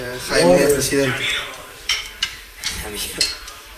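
A man's voice speaking a few short phrases while the band is not playing, with several sharp taps or clicks in between.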